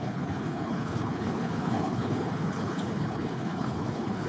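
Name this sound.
traffic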